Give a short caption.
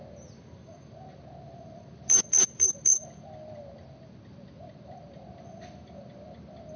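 Male blue-crowned hanging parrot (serindit) calling.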